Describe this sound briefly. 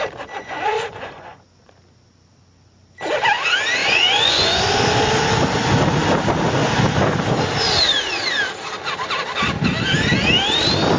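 Traxxas Telluride RC truck driving on asphalt, heard from a camera riding on it: the electric motor's whine rises and falls with the throttle over a steady rumble of drivetrain and tyres. Two short bursts come first.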